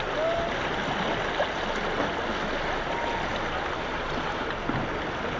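River rapids running as a steady rushing churn of whitewater, with a couple of faint short calls.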